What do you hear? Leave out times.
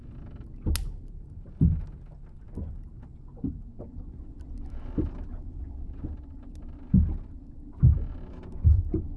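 Wooden boat ambience.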